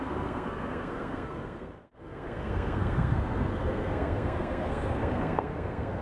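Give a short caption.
Boeing 777-300ER's GE90 turbofans running as the airliner rolls along the runway: a steady jet rumble and hiss.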